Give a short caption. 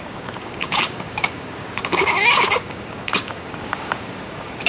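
A cat meowing several times in short calls.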